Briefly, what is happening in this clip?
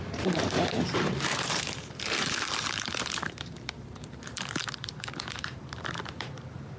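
Plastic wrapping on a package of crispbread crinkling as it is handled and pulled at, in loud bursts.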